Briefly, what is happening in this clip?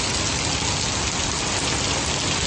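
Heavy rain falling steadily on a waterlogged lawn and its puddles, an even hiss of countless drops.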